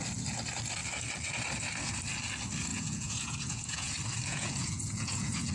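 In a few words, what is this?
leaves rustling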